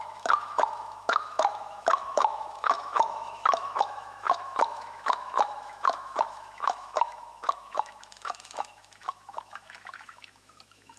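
Clip-clop hoofbeats of a trotting little horse, imitated with pitched clicks at two alternating pitches in a steady trotting rhythm. Near the end they slow and fade out, as if the horse rides away.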